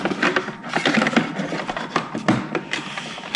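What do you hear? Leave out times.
Plastic bumper of a Neato Botvac D7 robot vacuum being worked back into place by hand.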